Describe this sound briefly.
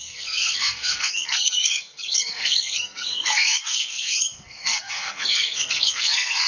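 A group of parrots squawking and chattering, with many short, shrill calls overlapping almost without pause.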